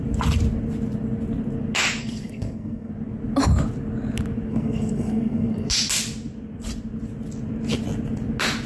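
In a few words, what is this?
slime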